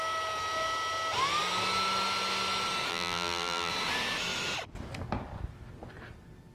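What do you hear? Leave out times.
Handheld drill spinning a finned paddle mixer through plaster slurry in a plastic tub.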